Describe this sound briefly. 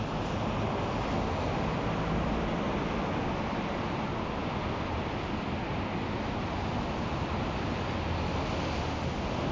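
Steady hiss of falling rain, with a low rumble underneath that swells and fades several times.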